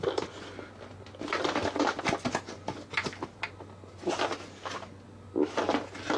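Cardboard and plastic toy packaging being handled and pulled apart: scattered clicks, taps and crinkling rustles with short pauses between them.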